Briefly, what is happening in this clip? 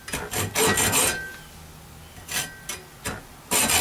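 Hacksaw cutting a notch into a metal piece clamped in a vise.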